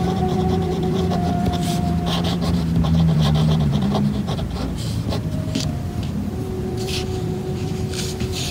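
Pen nib scratching faintly across paper as cursive words are written, in short strokes with brief pauses between them.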